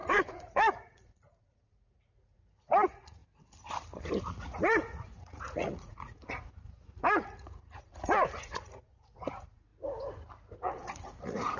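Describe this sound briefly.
Dogs barking during rough wrestling and chasing play: short, loud barks, some single and some in quick runs of two to four.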